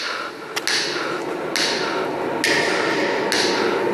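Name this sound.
ticking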